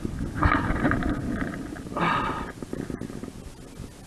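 A man breathing hard and giving two strained grunts as he hauls on a heavily bent sea-fishing rod against a big fish. The first grunt, under a second in, comes with a sharp knock; the second follows about a second and a half later.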